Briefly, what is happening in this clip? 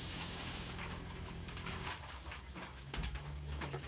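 Compressed air hissing loudly from an air chuck into a car tire to seat its bead, in two bursts.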